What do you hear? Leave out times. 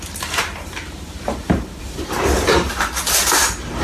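Kitchen drawer being opened and shut: a handful of sharp knocks and clatters.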